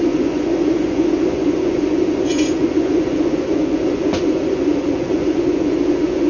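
A steady low hum with hiss, like a fan running in the shop. Over it, a single light metallic clink about a third of the way in as a thin brazing filler rod is laid down on the steel welding table, then a faint sharp tick a couple of seconds later.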